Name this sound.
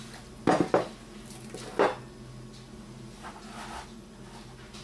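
man's voice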